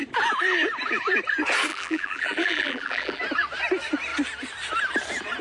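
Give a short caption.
Laughter: high-pitched giggles and snickers running on without a break.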